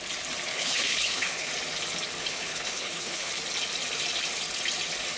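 Hot oil sizzling steadily in a frying pan as a flour-dredged buttermilk chicken piece is laid in, the sizzle swelling about half a second in.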